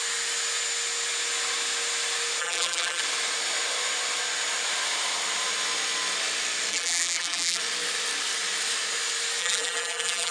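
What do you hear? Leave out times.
Handheld electric sheet-metal shear running with a steady motor whine as it cuts sheet steel.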